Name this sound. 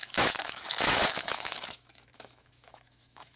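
card pack wrapper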